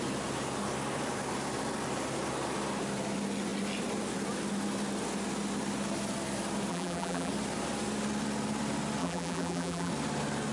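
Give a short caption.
Cessna 152's four-cylinder piston engine and propeller droning loudly inside the small cockpit. It is a steady drone whose pitch steps slightly a few times.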